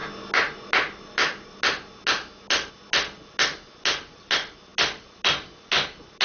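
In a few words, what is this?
hammer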